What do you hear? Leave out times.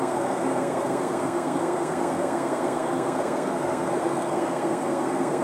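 Steady cabin noise inside a Delta Boeing 737-900ER in flight: the constant drone of its CFM56-7B turbofan engines and rushing airflow.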